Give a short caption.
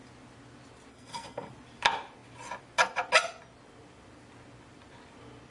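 Chef's knife chopping a red bell pepper on a cutting board: sharp, irregular knife strikes in short clusters with pauses between.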